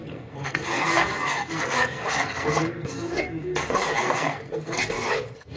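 A spoon scraping and stirring ground spices in oil around the bottom of a pressure cooker, in repeated rough strokes that start about half a second in. The masala is being stirred and fried.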